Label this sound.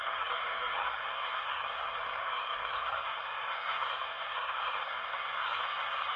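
shortwave radio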